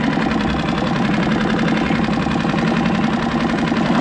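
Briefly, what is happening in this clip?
Small gasoline outboard motor on a skiff running steadily at idle, with an even, rapid firing pulse.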